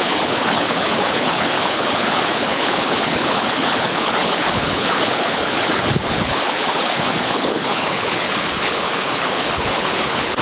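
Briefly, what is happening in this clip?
Steady rushing of a shallow flowing stream.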